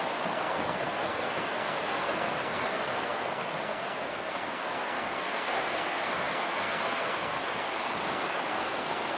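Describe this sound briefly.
Small waves breaking and washing up over a sandy shore.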